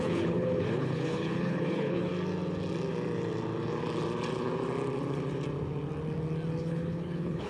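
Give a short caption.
Several folkrace cars' engines running hard on a dirt track, their pitch rising and falling as they accelerate, lift and pass.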